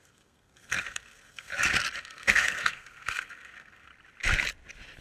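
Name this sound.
brush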